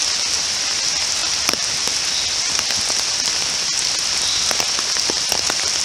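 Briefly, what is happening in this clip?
Steady rain falling on a park's grass, tree leaves and a paved path: an even hiss dotted with the ticks of single drops.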